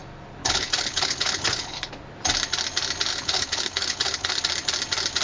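JUKI DSU-142 cylinder-bed industrial sewing machine stitching through a leather bag handle: rapid clattering needle strokes, about six or seven a second, in two runs with a short pause between them as the work is repositioned.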